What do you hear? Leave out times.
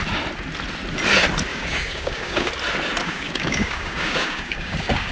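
Wind buffeting the camera microphone in a low, uneven rumble, with scattered clicks and crunches from the bicycle moving over a rough, sandy dirt road.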